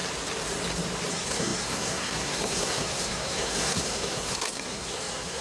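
Steady buzzing hum under a faint hiss, with two short sharp clicks about three and a half and four and a half seconds in.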